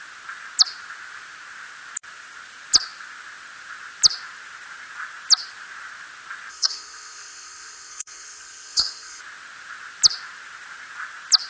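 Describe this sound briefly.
Red bat (Myotis rufoniger) calls.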